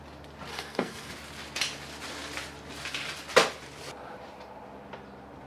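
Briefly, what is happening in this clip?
Scattered clicks and light knocks of plastic interior trim being handled and set down while moving around a stripped-out car interior.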